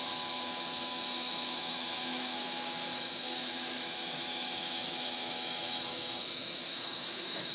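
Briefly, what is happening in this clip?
CNC milling machine cutting a metal engine mounting plate (A-plate) with an end mill: a steady high whine over a constant cutting hiss, with several steady lower tones beneath.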